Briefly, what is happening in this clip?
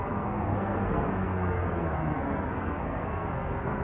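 Steady wind noise on a microphone that lacks a good windscreen, from riding a bicycle in traffic, over the engine hum of nearby cars.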